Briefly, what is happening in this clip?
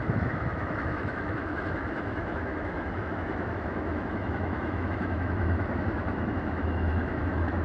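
BNSF intermodal freight train cars rolling past: a steady rumble and rush of wheels on rail.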